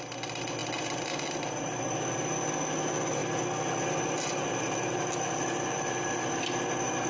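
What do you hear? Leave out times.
Benchtop bandsaw running and cutting thin lite plywood wing ribs.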